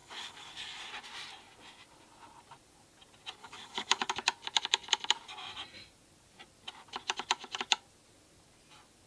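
Controls of a Blackmagic DaVinci Resolve Speed Editor clicking in two quick runs of about ten clicks a second, after a short scratchy rustle of handling.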